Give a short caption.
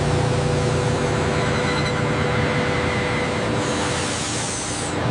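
Metal-cutting machine running steadily: a drill boring into a steel workpiece on a lathe, with a continuous hiss of cutting fluid flushing from the bore.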